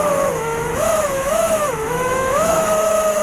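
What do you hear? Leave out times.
Brushless motors and 5040 propellers of a 5-inch FPV quadcopter (2306 2750 kV motors on 4S), heard from the onboard camera.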